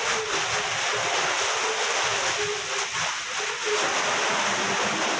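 Thin plastic shopping bag rustling and crinkling as it is handled and a pizza pan is pulled out of it, loudest about three and a half seconds in.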